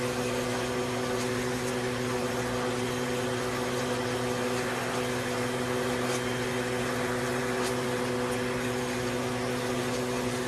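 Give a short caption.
Steady electrical hum made of several low, even tones over a faint hiss.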